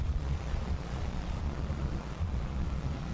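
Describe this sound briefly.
Sea waves breaking and washing up a beach, the surf hiss swelling and falling back with each wave. Wind buffets the microphone throughout with a heavy low rumble.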